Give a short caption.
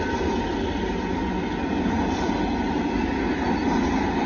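Double-stack intermodal container cars of a Union Pacific freight train rolling past: a steady rumble of steel wheels on the rails.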